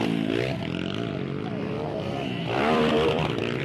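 Dirt bike engine revving as it passes, its pitch dipping and climbing just after the start, with a louder rev near the end.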